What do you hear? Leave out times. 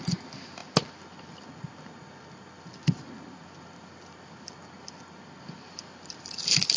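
Hand-stamping an art journal page with a rubber stamp: a few light taps and clicks.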